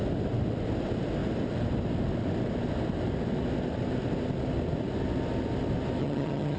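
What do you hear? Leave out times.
Motor and propeller of an FPV radio-controlled plane heard from its onboard camera, a steady drone over heavy wind rush. The pitch creeps up slowly.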